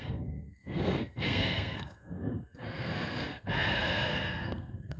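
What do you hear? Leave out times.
Laboured, rasping breathing.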